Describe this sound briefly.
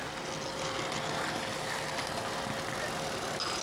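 Skateboard wheels rolling on concrete.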